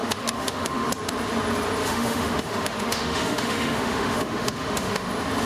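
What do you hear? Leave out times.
Loud, steady drone of bakery machinery with several steady humming tones running under it. Scattered light pats of hands shaping barbari dough are heard over it.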